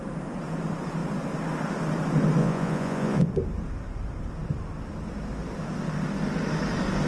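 Steady road-traffic noise with wind rumbling on the microphone, and a single sharp click about three and a half seconds in.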